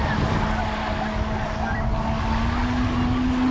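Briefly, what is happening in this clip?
Motorboat engine droning out on the lake.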